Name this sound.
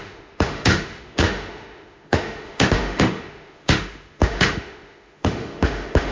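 fireworks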